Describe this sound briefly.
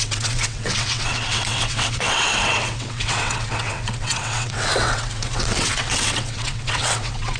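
Felt battery insulation boot rustling and scraping as it is worked down over a car battery by hand.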